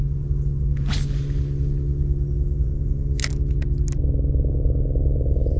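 A steady low mechanical hum, like a motor or machinery running, whose upper tones shift about two-thirds of the way through, with a couple of faint sharp clicks.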